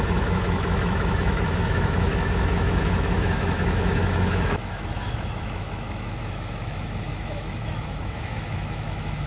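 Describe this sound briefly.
Truck engine idling with a steady low hum.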